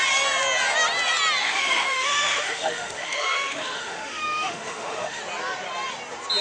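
Spectators yelling and cheering at a football game, many voices overlapping and loudest at the start. About two-thirds of the way in, a single short, steady, shrill whistle blast sounds, like a referee's whistle.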